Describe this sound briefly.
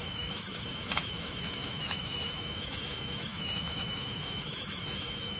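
Tea kettle whistling over a gas burner.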